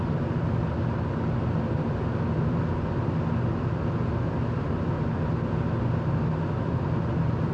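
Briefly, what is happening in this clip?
Electric circulator fan running steadily, a constant hum.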